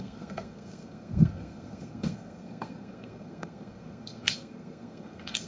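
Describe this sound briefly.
Uncapping scratcher working over a honeycomb frame: scattered sharp clicks and scrapes as its tines break the wax cappings, with a few dull knocks as the wooden frame is handled over the uncapping tank.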